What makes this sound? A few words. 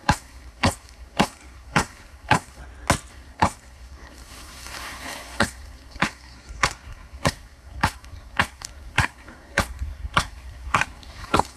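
knocking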